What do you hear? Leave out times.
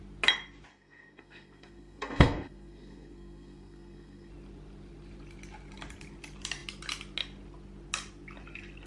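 Kitchen sounds of making iced dalgona coffee.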